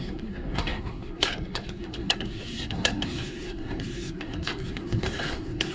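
Scattered light clicks and rustles of small bicycle parts being handled at the workbench during assembly, over a faint steady hum.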